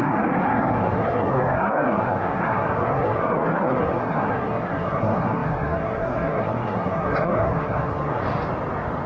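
Steady outdoor rumble of distant noise with no distinct events, swelling briefly about two seconds in.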